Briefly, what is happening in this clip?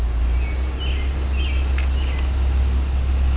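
Van Norman No. 555 horizontal surface grinder running.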